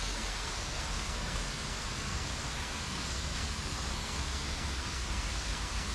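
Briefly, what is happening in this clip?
Steady rushing of a mountain stream swollen with rainwater, an even hiss of running water with a low rumble underneath.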